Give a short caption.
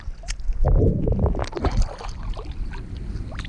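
Water splashing and sloshing right at a camera held at the surface, from a person swimming through a canal.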